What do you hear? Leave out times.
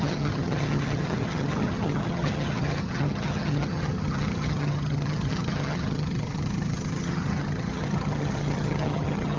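Go-kart engine running hard at racing speed, heard up close from on board, its note rising and falling a little through the corners.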